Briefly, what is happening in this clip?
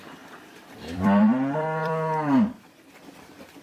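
Dairy cattle mooing in the shed.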